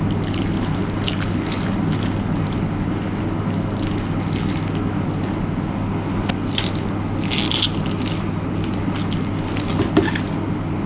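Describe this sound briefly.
Ramen noodles being lifted and folded in broth with wooden chopsticks: faint wet squishes and small drips.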